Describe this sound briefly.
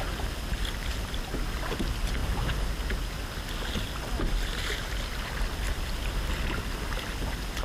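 Kayak being paddled on calm water: the paddle blades dip and splash now and then, over a steady low rumble of wind buffeting the microphone.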